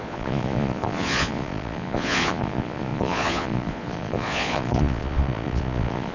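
Chalk drawn across a blackboard in four horizontal strokes about a second apart, each a short scratchy rasp. A single sharp tap comes near the end.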